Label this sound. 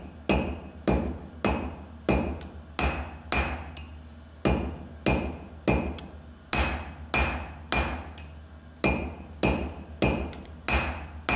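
hammer and anvil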